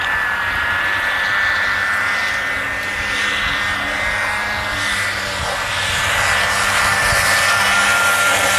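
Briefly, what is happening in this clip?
Snowmobile engine running with a steady whine, growing louder as the machine approaches.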